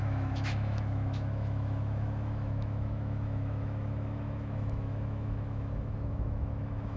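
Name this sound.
jet boat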